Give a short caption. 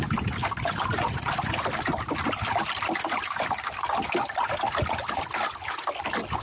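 Small waves lapping and trickling against the hull of a wooden canoe, many quick irregular splashes.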